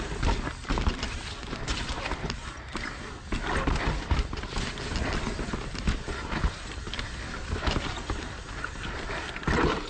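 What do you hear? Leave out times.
Mountain bike descending a very rough, rocky trail: a dense, uneven clatter of knocks and rattles from the bike and tyres hitting rocks and roots, over the rush of the tyres on dirt.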